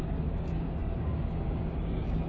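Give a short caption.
Steady low hum and rumble of aircraft ground machinery around a parked jet.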